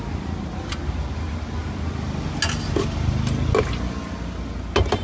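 Utensils and steel pot lids knocking against stainless-steel pots and containers during food prep: a handful of separate sharp clicks and clinks, the loudest about two-thirds of the way through and a quick pair near the end.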